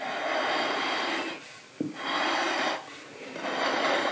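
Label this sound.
plate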